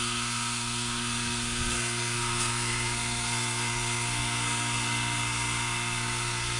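York heat pump's reciprocating compressor running in defrost mode with the outdoor fan stopped, giving a steady electric hum with a high whine above it.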